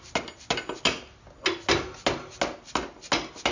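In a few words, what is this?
steel rod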